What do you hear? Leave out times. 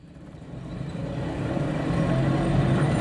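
Manx Electric Railway electric tram running, with a steady low hum.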